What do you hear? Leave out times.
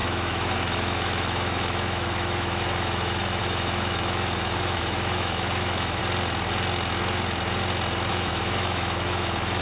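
Toro Recycler Personal Pace lawn mower pull-started.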